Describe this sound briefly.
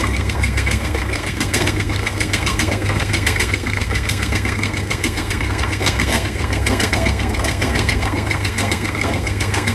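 A spinning wheel running steadily while plying silk and merino singles into yarn: an even mechanical whirr with many faint ticks.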